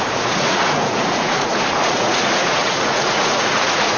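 Kilauea lava fountain erupting: a loud, steady rushing noise of gas and molten spatter jetting from the vent.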